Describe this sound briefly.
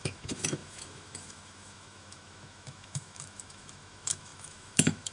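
Small clicks, taps and knocks of a smartphone being taken apart by hand: the main circuit board lifted out of its metal display frame and the parts shifted and set down. The clicks come irregularly, with a few louder knocks among them.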